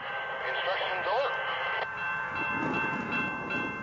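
Railway grade crossing warning bell ringing, struck over and over about twice a second, signalling an approaching train.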